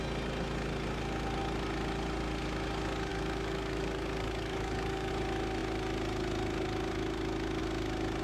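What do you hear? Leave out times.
Woodland Mills HM126 portable bandsaw mill's gas engine idling.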